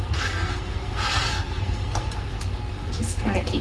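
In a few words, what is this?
pie crust handling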